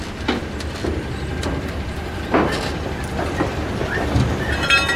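Rail freight terminal machinery: a steady low hum with scattered metallic knocks and clanks, and a brief high squeal near the end.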